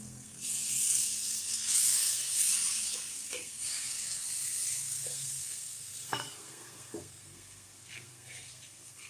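Ground chili-and-garlic spice paste dropped into hot butter in a metal wok, setting off a loud sizzle about half a second in that slowly dies down over the following seconds. A metal spatula stirs it, knocking and scraping against the wok a few times.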